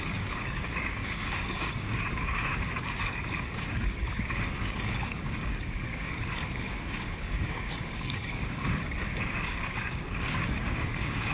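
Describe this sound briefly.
Wind buffeting the microphone and choppy river water splashing along a sea kayak's hull as it is paddled: a steady rushing noise with a low rumble and a few small knocks.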